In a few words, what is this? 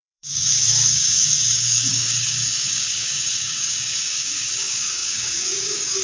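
pressure cooker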